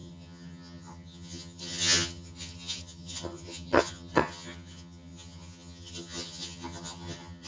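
Plastic fineliner pens being handled and knocked together: a rustle about two seconds in, two sharp clicks of the plastic barrels or caps about four seconds in, then lighter rattling near the end.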